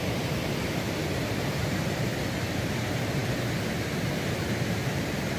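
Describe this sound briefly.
Floodwater of a swollen river rushing over rocks in rapids: a steady, even rushing of water.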